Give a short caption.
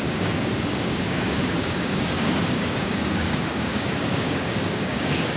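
BNSF double-stack intermodal freight train rolling past, its container well cars making a steady, even noise of steel wheels running over the rails.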